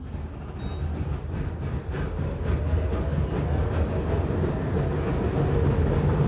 Poznan, PST line - line 12
riding downtown on a renovated tram. although the shell has been modernized the frame is a few dozen years old and still makes rattling and rumbling sounds while riding. especially at gaining speed and breaking. pneumatic doors also make interesting creaking sound.
Poznan, Poland, 19 June 2014